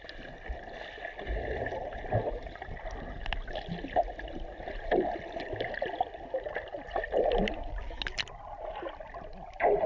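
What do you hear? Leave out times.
Water recorded underwater by a swimmer's camera: muffled gurgling and swishing with bubbles and scattered sharp clicks.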